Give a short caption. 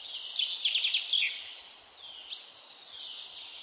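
Birds singing.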